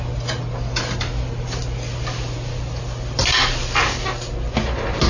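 A steady low hum, with a few faint clicks and two sharp knocks a little under two seconds apart, the second the loudest.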